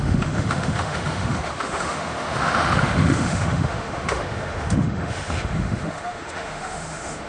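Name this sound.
SUV engine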